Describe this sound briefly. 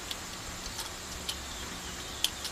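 Scattered light clicks and ticks from small carburetor parts and tools being handled, over a low steady hum.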